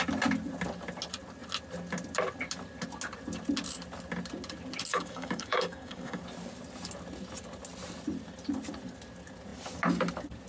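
Small metal clicks and scrapes of a spanner working the screws of a marine diesel's raw-water impeller pump cover plate, with a few sharper metal knocks, the loudest about five and a half seconds in and another about nine and a half seconds in. A faint steady hiss comes in near the end.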